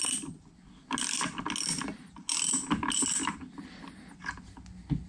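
Socket ratchet wrench clicking in about five short runs of strokes, tightening the fastener that holds the timing pulley on the Bridgeport mill's bull gear pinion shaft.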